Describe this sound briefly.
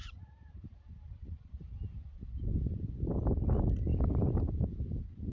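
A bird giving rapid, harsh squawking calls in quick runs.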